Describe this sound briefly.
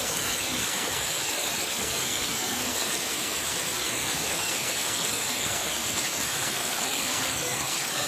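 Steady rushing hiss of floodwater.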